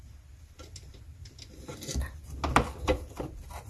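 Hand screwdriver turning a screw through a white plastic bracket into the cabinet side: a run of light clicks and scratchy creaks starting about two seconds in.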